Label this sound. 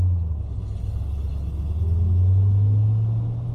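truck engine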